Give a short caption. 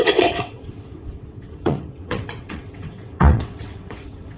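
Metal spoon clinking against a ceramic bowl and kitchen items knocked down on a countertop.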